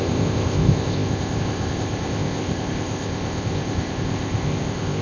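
Toyota Noah 4WD minivan on the move, heard from inside its cabin: a steady low rumble of engine and tyre noise with no separate knocks or changes.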